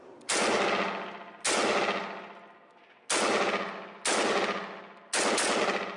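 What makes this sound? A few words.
gunfire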